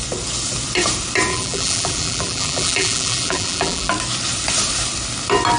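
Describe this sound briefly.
Wooden spoon stirring and scraping diced onion, garlic, ginger and spices around a stainless steel sauté pan over a steady sizzle of hot olive oil, the spices toasting in the oil.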